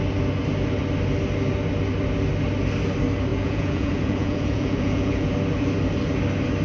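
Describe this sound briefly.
Romanian CFR class 41 electric locomotive standing at a platform, its on-board equipment humming steadily with several constant tones and no change in pitch, the sound of the locomotive powered up but not yet moving.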